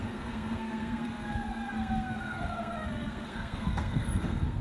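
Berlin S-Bahn electric train pulling in, the whine of its traction motors falling slowly in pitch as it slows, over a steady low hum. There is a sharp click about four seconds in.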